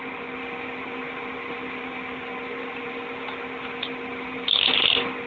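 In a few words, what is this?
hum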